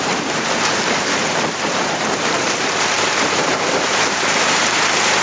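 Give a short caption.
Steady rush and splash of water from a dragon boat crew's paddles, mixed with wind on the microphone. The noise swells and eases several times, with a faint low hum beneath at times.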